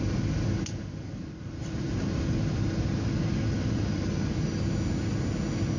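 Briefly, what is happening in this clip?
Jet airliner cabin noise on the landing approach.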